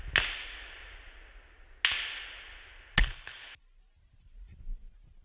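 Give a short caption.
Shotgun shots during a wild boar hunt.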